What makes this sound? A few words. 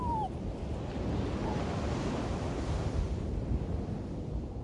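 waves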